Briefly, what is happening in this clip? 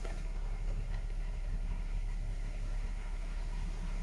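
DAF XF 440 truck's PACCAR MX-13 six-cylinder diesel idling steadily.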